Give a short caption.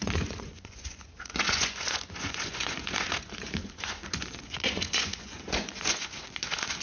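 Blocks of gym chalk being snapped and crushed by hand into loose chalk powder: dense, crisp crunching and crumbling, with a couple of short pauses.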